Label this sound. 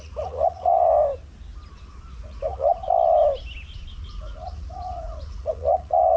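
dove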